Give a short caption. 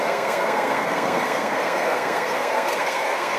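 Freight train of covered sliding-wall wagons rolling past.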